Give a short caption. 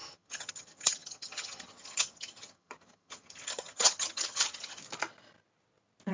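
Small product packaging being opened by hand: crackling, tearing and crinkling in several spells.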